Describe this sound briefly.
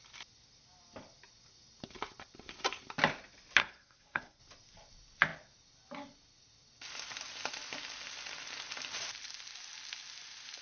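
Spatula knocking and scraping against a griddle pan as rice is chopped into a spicy stir-fry, about a dozen sharp knocks.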